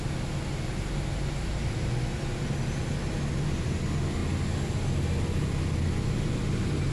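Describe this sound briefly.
New Flyer city bus heard from on board, its engine and drivetrain running with a low rumble and road noise, the engine pitch shifting as it pulls away.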